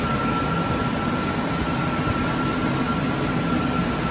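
Smeg stainless-steel range hood's extractor fan running steadily: an even rush of air with a steady high whine from the fan motor.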